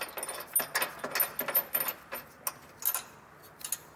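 Light metallic clicks and clinks of a subframe bolt being threaded back in by hand, coming close together for about three seconds and then thinning out.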